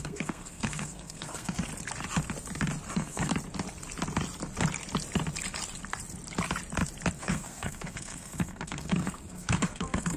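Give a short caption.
Hands kneading wet acorn-flour dough in a steel bowl.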